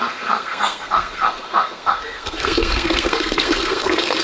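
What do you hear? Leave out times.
Ducks and geese calling.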